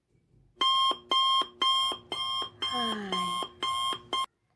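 Alarm clock beeping: a loud series of identical beeps, about two a second, that cuts off abruptly near the end. A person's voice makes a short falling sound over the beeps midway through.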